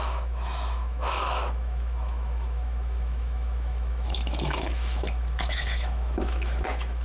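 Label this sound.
chewing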